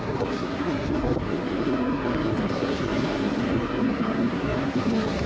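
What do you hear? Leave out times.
Steady wind rush on the camera microphone while riding an electric bike, mixed with road noise from the tyres on a wet road.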